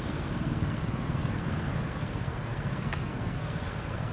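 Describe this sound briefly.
Steady low outdoor background rumble, with a few faint short high chirps and a couple of sharp clicks.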